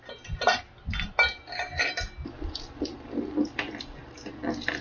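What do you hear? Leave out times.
Cordless power tool running in short bursts as it undoes bolts on a dirt bike frame.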